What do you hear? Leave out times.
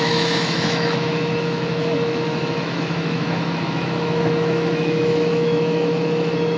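Fire engine running at a constant speed, a steady mechanical drone with an even hum, its pump feeding the hose lines laid out to the fire.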